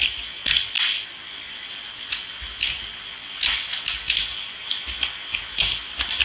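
Computer keyboard keystrokes: irregular, sharp key clicks as a word is typed, in small clusters with short pauses between.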